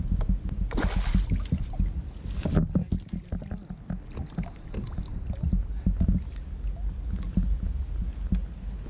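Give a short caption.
Fishing kayak on the water.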